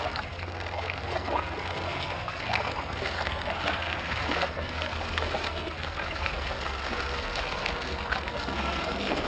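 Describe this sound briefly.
Shallow creek water flowing and trickling steadily.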